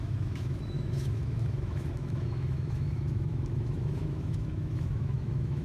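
Steady low hum of a motorbike engine running, as on a tuk-tuk, with a few faint clicks over it.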